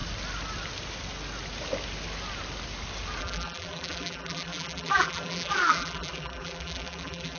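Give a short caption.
Steady hiss and patter of fountain water falling.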